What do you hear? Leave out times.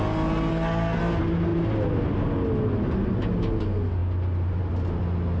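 BMW E46 M3's straight-six engine, heard from inside the cabin, pulling hard on track with revs climbing.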